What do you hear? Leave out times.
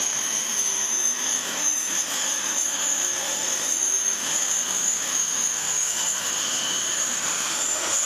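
English Electric Lightning F.6's Rolls-Royce Avon turbojet running on the ground.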